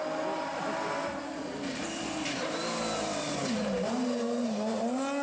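Kia hillclimb race car's engine running hard as it approaches, growing louder. Its pitch drops into a bend about four seconds in, then rises again as it accelerates out.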